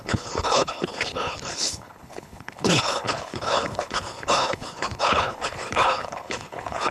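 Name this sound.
panting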